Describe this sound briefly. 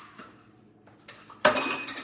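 Dishes and metal utensils clattering while a kitchen counter is cleared.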